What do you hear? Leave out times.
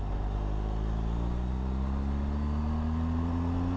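BMW R1200GS boxer-twin engine heard from on board, pulling up through the revs as the bike accelerates.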